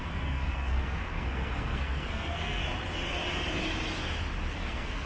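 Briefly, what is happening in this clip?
City road traffic.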